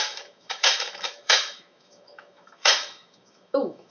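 A series of about five sharp plastic clacks, unevenly spaced, from a Nerf Stockade foam-dart blaster being handled and swung about.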